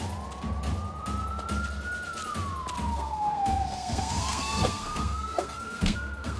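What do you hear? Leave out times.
A siren wailing.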